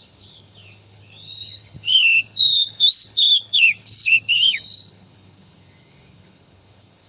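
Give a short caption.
Oriental magpie-robin singing.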